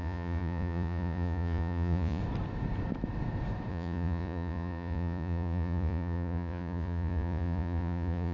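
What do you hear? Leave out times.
Alstom Coradia Nordic X61 electric commuter train heard from inside the carriage, cruising: the traction motor whine holds as two steady tones over the rumble of wheels on rail.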